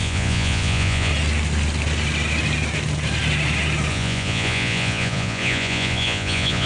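Birds in an aviary chirping and twittering in a continuous high chatter, with a few sharper chirps in the second half, over a steady low hum.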